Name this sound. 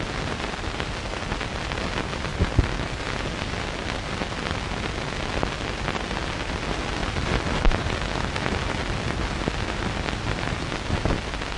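film noise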